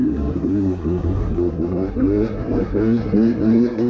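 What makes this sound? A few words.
dirt bike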